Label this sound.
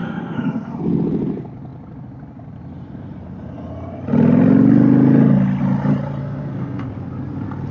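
motorcycle engine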